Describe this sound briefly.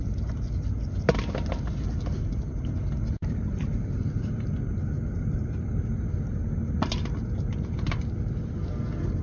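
Steady low rumble with a few sharp knocks and clicks scattered through it.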